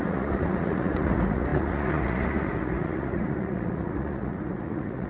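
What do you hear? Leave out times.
Steady driving noise of a car on the move: engine and road rumble, low and even, with a faint hum running through it.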